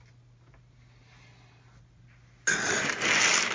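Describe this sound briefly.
A snap-on plastic lid pried off a tub with a few sharp clicks and knocks.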